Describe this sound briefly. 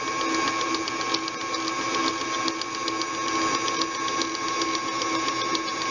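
Electric stand mixer running steadily, its motor whining as the wire whisk beats thin cake batter in the bowl.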